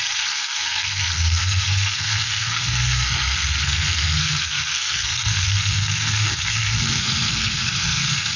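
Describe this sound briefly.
Sliced calabresa sausage and onion frying in a pan, a steady sizzle, stirred now and then with a spatula.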